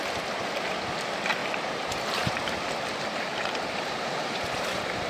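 Steady rush of river water, with a few short sharp knocks.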